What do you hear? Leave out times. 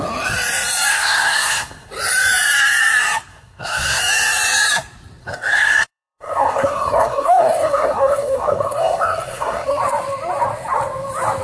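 Feral hog squealing in long, repeated shrill squeals as it is bayed and grabbed.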